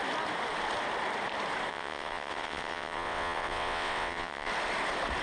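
Steady rushing of river water through a long, shallow rocky riffle around an inflatable boat, with a few faint knocks.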